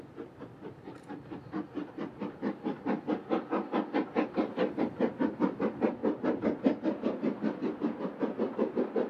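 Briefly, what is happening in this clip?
LNER B1 class 4-6-0 steam locomotive's two-cylinder exhaust beating steadily as it hauls a five-coach train, working hard and drawing closer.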